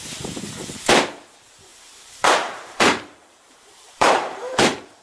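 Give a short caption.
White spider fireworks, tied together with a fuse, going off one after another.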